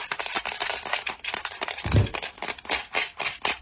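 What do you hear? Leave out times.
Fingers tapping and clicking on an Xbox 360 controller's plastic shell and buttons in a fast, dense patter of small clicks.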